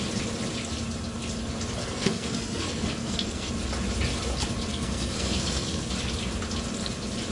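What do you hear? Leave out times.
Tap water running from a hose and spattering over a gutted flounder as it is rinsed by hand on a cutting board, with a steady low hum underneath.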